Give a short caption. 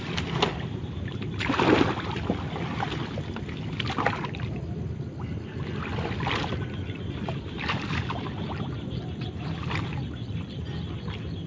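Shallow floodwater splashing and sloshing as a person wades and shoves a floating pile of dry crop stalks, with rustling and sharp snaps from the dry stalks.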